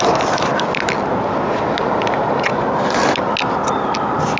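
Molotow Speedflow marker writing a tag on a painted surface: scattered sharp clicks and ticks as the tip strikes and drags through the strokes. Steady background noise runs underneath.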